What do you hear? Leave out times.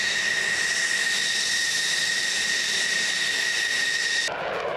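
F-16 Fighting Falcon's single jet engine running on the ground, a steady high-pitched whine over its rush.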